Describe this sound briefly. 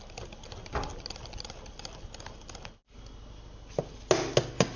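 Cheesecake batter being mixed in a bowl.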